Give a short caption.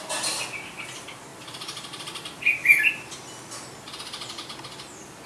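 Red-vented bulbul giving three loud, short calls.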